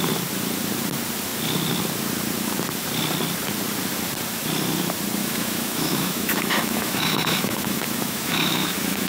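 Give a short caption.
Domestic cat purring steadily and faintly.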